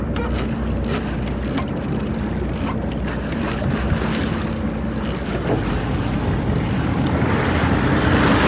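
Fishing boat's engine running with a steady low hum, with water washing along the hull and wind on the microphone; the water noise swells near the end. Scattered sharp ticks are heard throughout.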